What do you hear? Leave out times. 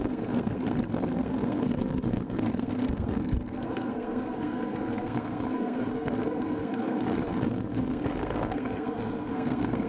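Steady rush of wind and road noise on the microphone of a camera riding along on a road bike at speed, with a steady low hum running under it.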